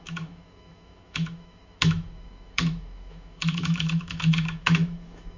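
Typing on a computer keyboard as a web address is entered: a few separate keystrokes, then a quicker run of keys near the end.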